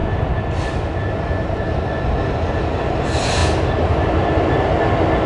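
Class 66 diesel locomotive, its two-stroke V12 engine, approaching very slowly: a steady low rumble growing gradually louder, with a faint steady whine. Two short hisses about half a second in and about three and a half seconds in.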